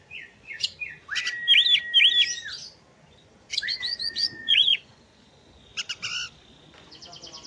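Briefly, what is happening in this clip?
Oriental magpie-robin (kacer) singing.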